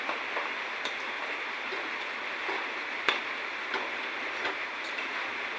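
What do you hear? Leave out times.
Metal kitchen utensils and pots clinking now and then, a few sharp clicks over a steady hiss.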